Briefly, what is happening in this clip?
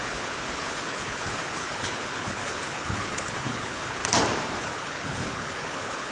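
Heavy rain pouring on the metal roof of an indoor riding arena, heard from inside as a steady hiss.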